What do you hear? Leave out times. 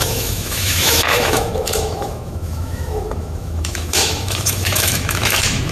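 Scattered small plastic clicks and taps of a mechanical keyboard switch being handled and set down on a wooden desk.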